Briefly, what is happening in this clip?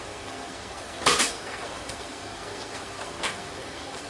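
Pneumatic brad nailer fastening the plywood box.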